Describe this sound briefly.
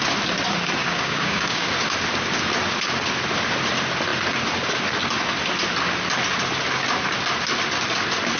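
Steel pot of cassava stew in coconut milk simmering on a gas stove, with many small irregular pops and bubbling as it comes to the boil. A low steady coo-like hum sits beneath.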